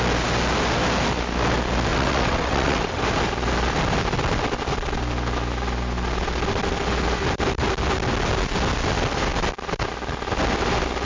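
Loud, steady rush of airflow and hiss with the hum of the UMX Radian's small electric motor driving its spinning propeller in flight, as heard through the onboard FPV camera's link. A faint steady whine shows up around the middle, and the sound dips briefly a couple of times near the end.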